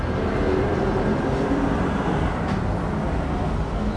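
Steady traffic noise from a busy city avenue: vehicle engines and tyres making a continuous low rumble.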